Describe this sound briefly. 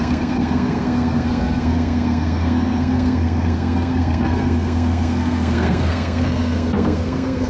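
Hyundai crawler excavator's engine running steadily under load as it digs, with a few sharp knocks and scrapes of the bucket against rock and soil.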